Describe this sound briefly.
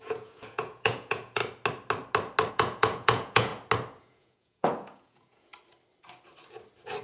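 Modified Dozuki Japanese backsaw cutting wood in quick, short, even strokes.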